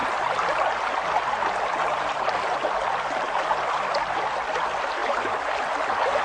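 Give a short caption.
Steady sound of running water, with a fine crackle of droplets.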